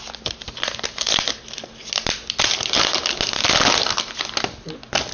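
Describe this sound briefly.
A paper trading-card pack wrapper, waxy to the touch, being torn open and crinkled by hand in a run of crackling rips.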